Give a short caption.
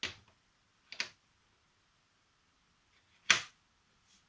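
Folded-paper origami units handled and set down on a wooden countertop: a handful of short, sharp ticks and taps.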